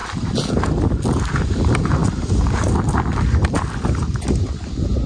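Wind buffeting the microphone in a heavy low rumble, with repeated crunching footsteps on a gravel path.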